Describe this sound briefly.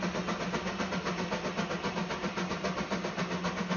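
Steam-powered sawmill running with a steady hum and ringing.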